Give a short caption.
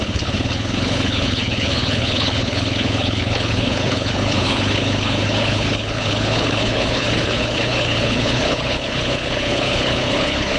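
ATV engine running steadily at an even speed, its pitch holding nearly constant.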